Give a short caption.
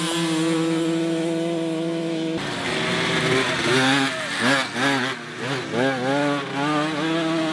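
Small two-stroke moped (Mofa) engines revving through a muddy off-road course, pitch climbing and dropping as the riders open and close the throttle.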